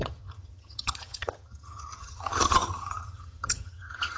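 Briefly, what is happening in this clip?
Close-up wet mouth sounds of fruit jelly being sucked out of a squeezed soft plastic fruit-shaped cup and chewed, with irregular squelches and clicks.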